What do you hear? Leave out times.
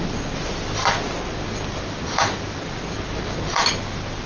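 Metal teaspoon clinking against a glass bowl while sugar is scooped out.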